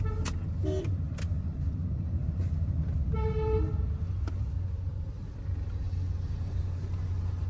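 Steady low engine and road rumble inside a moving car's cabin, with a horn tooting once for about half a second a little past three seconds in and a few sharp clicks.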